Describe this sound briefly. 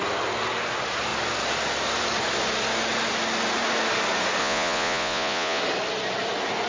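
Modern farm tractors driving past one after another, their diesel engines running under load with tyre noise on the road.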